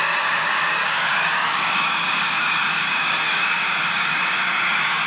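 Loud, steady hiss of static from an old Sharp C1401 colour television's speaker, the set just powered up on the repair bench.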